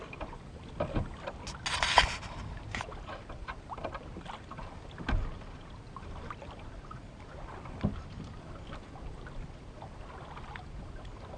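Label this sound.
sailboat hull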